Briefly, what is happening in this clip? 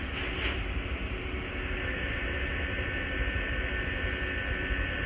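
Steady mechanical hum and whir from a Siemens Symbia S SPECT gamma camera's gantry.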